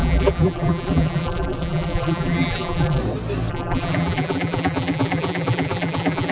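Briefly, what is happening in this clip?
Steady low drone of a passenger boat's engine, with wind on the microphone.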